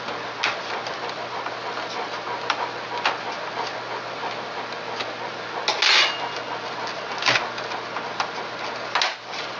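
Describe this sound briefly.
Scattered sharp clicks and small knocks.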